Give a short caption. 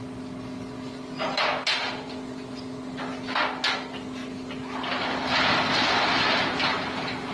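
Steel folding garage gate being opened and closed by hand: repeated sharp metal clanks and knocks as the hinged panels fold and meet.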